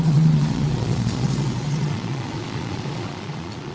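A road vehicle's engine rumbling as it passes, loudest about half a second in and fading away over the next two seconds.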